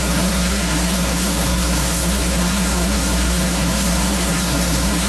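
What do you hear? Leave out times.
Steady electrical mains hum with a row of fixed overtones and a hiss over it, unchanging throughout: hum and static in the audio line.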